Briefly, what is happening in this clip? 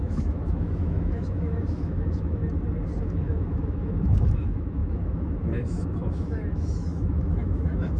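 Steady low rumble of road and engine noise inside a moving car's cabin while it drives at speed.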